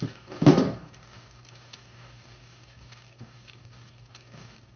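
Paint being flung off a spinning canvas, spattering faintly against the plastic sheeting lining the pool as scattered light ticks and rustle. A single loud, short thump comes under a second in.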